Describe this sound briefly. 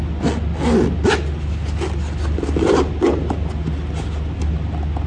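Zipper on a fabric-covered GoPro carrying case being pulled open, in a few short rasps with handling rustles and small clicks. A low steady hum runs underneath.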